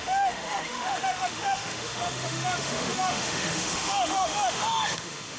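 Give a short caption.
Steady rain falling, with many short distant shouts and calls from players on the pitch coming one after another.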